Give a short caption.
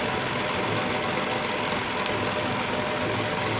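Toyota 4-ton forklift engine idling steadily.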